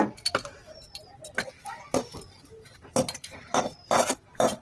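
Metal spatula scraping and knocking against a steel kadai while cooked semolina dough is tipped out onto a steel plate: irregular sharp clinks and taps with short scrapes between.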